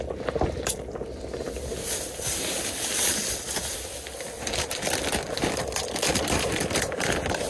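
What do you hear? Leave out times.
Cooking at a pot of hot stew: utensils clinking and scraping against the metal pot, the contents bubbling, and packaging crinkling, with scattered sharp knocks throughout.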